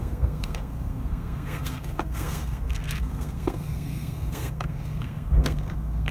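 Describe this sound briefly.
A hand moving about inside a plastic-bottle bird trap: the thin plastic crackles and scrapes, with scattered sharp clicks from the plastic and the seeds.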